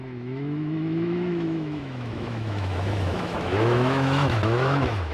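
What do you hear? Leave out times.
Turbo Can-Am side-by-side UTV engine running hard, its pitch rising and falling several times as it accelerates and lets off.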